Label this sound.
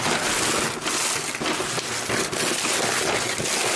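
paper bag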